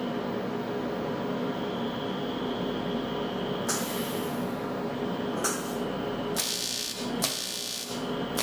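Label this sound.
TIG welder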